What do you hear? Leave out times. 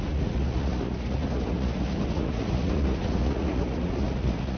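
Wind buffeting the microphone of a helmet camera on a motorcycle riding at road speed: a loud, steady rumble.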